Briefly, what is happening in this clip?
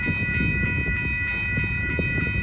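Grade-crossing warning bell ringing steadily while a Union Pacific diesel freight locomotive approaches with a low rumble, its horn blowing the crossing signal: long, long, short, long.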